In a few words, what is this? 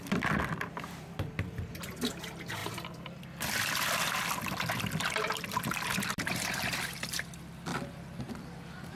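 water splashing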